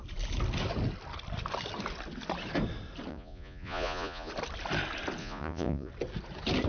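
Water sloshing around a small fishing boat with irregular knocks and handling noises, and wind on the microphone.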